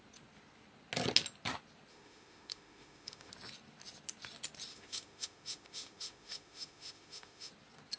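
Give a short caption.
Small metal engine-mount parts with rubber damper rings handled and fitted together by hand: light clicks and taps, with a few sharper knocks spread through.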